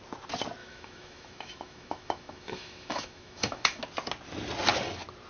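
Plastic bag liner crinkling and a plastic scoop scraping through dry modeling-mask powder, with scattered light clicks and taps. Brief rustles come about half a second in, around the middle and a longer one near the end.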